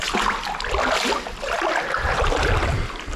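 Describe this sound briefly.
Water splashing and sloshing in irregular bursts, like small waves washing against a shore.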